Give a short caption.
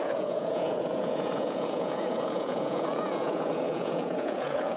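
Steady scraping rattle of a child's bicycle with training wheels rolling over asphalt.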